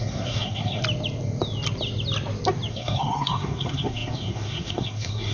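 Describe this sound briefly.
Chickens clucking.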